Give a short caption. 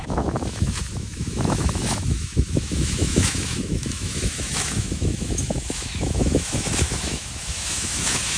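Wind buffeting the microphone, an uneven gusty rumble.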